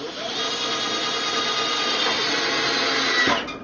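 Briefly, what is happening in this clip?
12-volt cordless drill driving a screw up into the underside of a desk.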